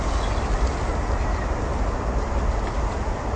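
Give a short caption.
Outdoor background: a steady low rumble with a few faint, short, high bird chirps.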